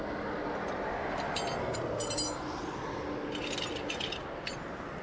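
Metal wheel-changing tools, a car jack and wheel spanner, clinking and ringing as they are handled, in two short clusters of clinks over a steady background rush.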